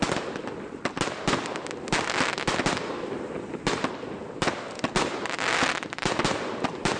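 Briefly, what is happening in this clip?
Outbreak 51-shot XL aerial finale set firing: a dense, rapid barrage of loud aerial shell breaks, boom after boom.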